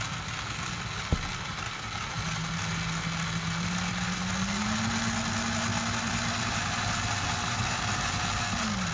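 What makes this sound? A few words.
RC car motor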